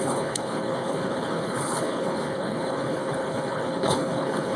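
Steady low hum of lab equipment, with a faint click about half a second in and a sharper click about four seconds in, from handling a P200 pipette against a plastic midi prep column.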